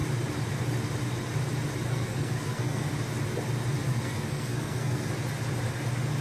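Steady low hum over an even hiss from running machinery, with no change in level.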